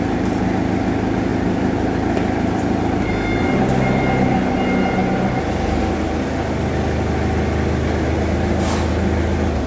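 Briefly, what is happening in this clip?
A large engine running steadily.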